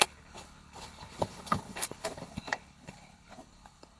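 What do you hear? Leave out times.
Irregular clicks, crackles and knocks of a clear plastic bottle being unscrewed, handled and tipped on the ground.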